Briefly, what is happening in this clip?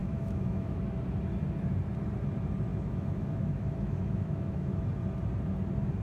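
Steady cabin noise inside an Embraer 190 airliner in flight: a constant low roar of airflow and its CF34 turbofan engines.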